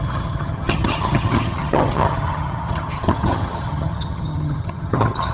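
Tennis rally on a hard court: a series of sharp pops from racket strikes and ball bounces, the loudest about one and a half seconds in, over a steady low hum inside an indoor tennis dome.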